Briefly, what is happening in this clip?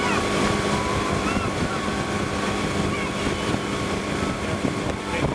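Motorboat engine running steadily at towing speed, with rushing water from the wake and wind buffeting the microphone.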